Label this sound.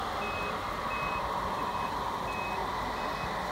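snowplow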